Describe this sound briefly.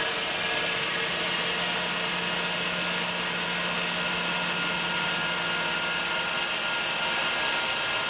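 CNC wire-cutting machine running steadily: a whirring hiss with a high whine, its cutting wire running over pulley wheels as it slices through a foam slab.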